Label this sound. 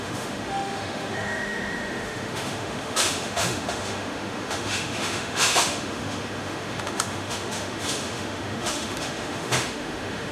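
chip bag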